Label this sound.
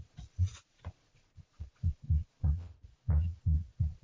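thumps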